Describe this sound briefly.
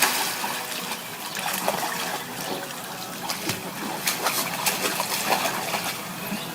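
Dogs wading and paddling through shallow water pooled on a pool cover: irregular small splashes and sloshing, with a steady trickling wash beneath.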